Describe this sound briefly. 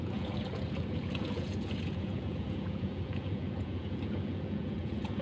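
Steady low drone of a distant motor engine, with a few faint ticks over it.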